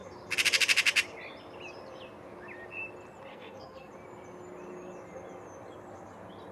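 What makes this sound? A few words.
magpie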